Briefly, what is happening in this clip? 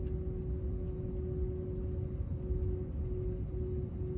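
Jet airliner taxiing at low engine thrust, heard from inside the cabin: a steady low rumble with a steady hum over it.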